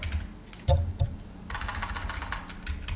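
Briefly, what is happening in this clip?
Typing on a computer keyboard.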